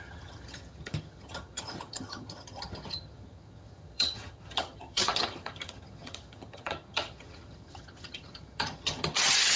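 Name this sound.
impact wrench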